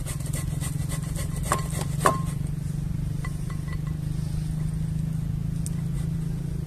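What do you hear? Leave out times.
A metal utensil clinking against a bowl while mashing boiled potatoes: a run of light taps.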